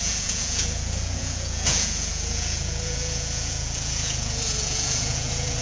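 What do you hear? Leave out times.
Small engine of a towable boom lift running steadily, with a thin whine that wavers up and down in pitch.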